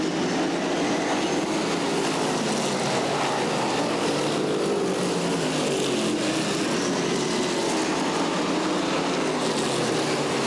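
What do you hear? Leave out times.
Several stock cars racing around a short oval track. Their engine notes rise and fall in pitch again and again as the cars come past and pull away, with several engines overlapping.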